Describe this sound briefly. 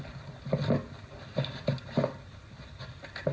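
Salsa Mukluk fat bike rattling and knocking as it rolls over rocks and dry leaves: irregular clatters of the bike and camera mount over a low rumble of the tyres.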